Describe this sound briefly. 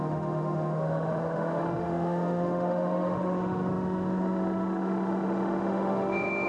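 Toyota Avensis 2.0 Valvematic four-cylinder petrol engine accelerating hard from standstill, heard inside the cabin.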